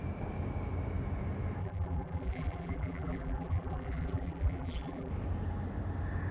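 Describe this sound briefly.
Low, steady rumble of a large container ship passing close by, with a faint whine that slowly falls in pitch.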